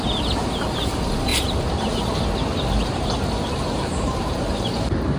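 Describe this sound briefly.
Domestic chicks peeping.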